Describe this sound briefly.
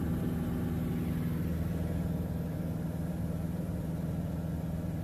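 Piper Super Cub floatplane's piston engine and propeller droning steadily in cruise, heard from inside the cockpit.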